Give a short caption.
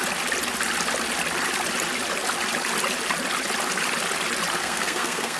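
Small brook trickling and gurgling as it spills over a low step, a steady even splashing of water.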